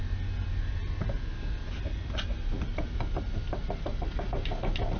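A run of light clicks and taps from a hand tool working at the edge of a lathe apron's cover to pry it off, coming faster and louder toward the end, over a faint low hum.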